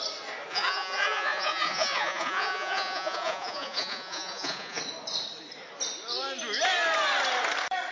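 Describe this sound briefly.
Live basketball game sound: a ball bouncing on a hardwood gym floor among short sharp strikes, with players' and spectators' voices calling out in a large hall.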